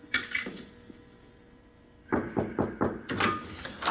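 A bedroom door being opened: one short sound about a third of a second in, then, from past the middle, a quick run of sharp knocks and clacks.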